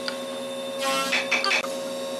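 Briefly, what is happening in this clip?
Sharp knocks on heavy hardwood pieces being fitted together into a joint.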